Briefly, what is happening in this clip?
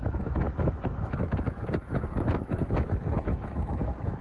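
Heavy wind buffeting the phone's microphone: a loud, steady rumble with frequent crackles and knocks.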